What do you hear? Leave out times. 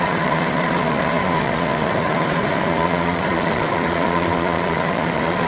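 Steady mechanical hum with a constant hiss, unchanging throughout.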